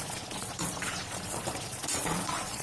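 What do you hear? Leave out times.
Thick curry gravy simmering and sizzling in a metal kadai as fried chicken koftas are tipped in and stirred with a metal spoon, which knocks sharply against the pan about half a dozen times.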